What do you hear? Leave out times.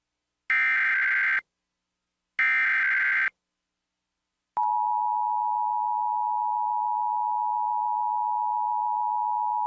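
Emergency Alert System activation for a tornado warning.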